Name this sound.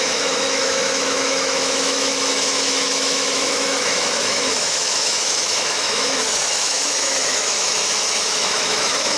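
forklift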